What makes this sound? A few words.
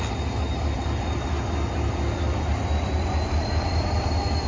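diesel locomotive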